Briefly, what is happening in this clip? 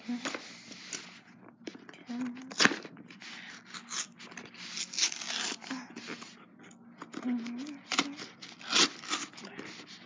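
A small cardboard toy box being torn open by hand and its packaging handled: irregular tearing, crinkling and clicks.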